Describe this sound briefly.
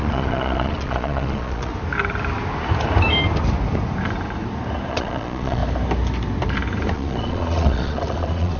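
Golden retriever puppy growling at a plastic crocodile toy as it bites and paws it, with scattered sharp clicks and knocks of the hard plastic. A low steady rumble runs underneath.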